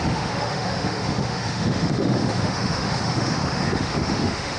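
Small motorboat under way: the engine running steadily under the rush of water along the hull and wind buffeting the microphone.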